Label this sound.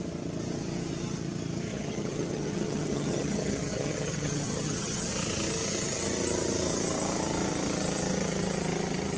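engine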